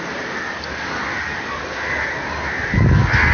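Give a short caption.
Crows cawing repeatedly in the background.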